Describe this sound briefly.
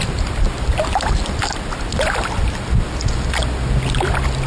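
Kayak being paddled over calm water: irregular small drips and splashes from the paddle blades.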